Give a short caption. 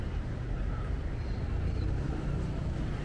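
City street ambience: steady rumble of traffic from passing cars.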